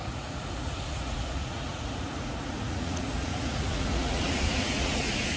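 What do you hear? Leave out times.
Road traffic on a wet road.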